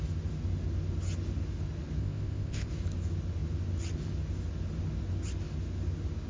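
Soft, faint swishes of swipes on an iPad's glass screen, about half a dozen spaced a second or so apart as pages are turned, over a steady low hum.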